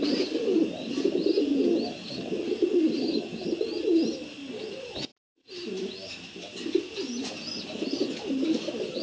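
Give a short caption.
Many pigeons cooing together in a continuous low murmur.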